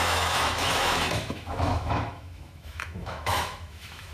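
A power tool runs with a steady hum and cuts off about a second in. Two sharp knocks or scrapes follow, the second near the end.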